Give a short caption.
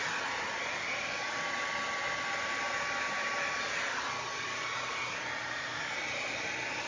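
Revlon handheld hair dryer running steadily, blowing wet acrylic pour paint across a canvas. A thin steady whine sits over the rush of air, which shifts briefly a few times as the dryer is moved about.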